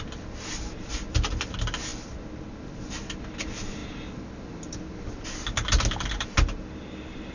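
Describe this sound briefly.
Typing on a computer keyboard.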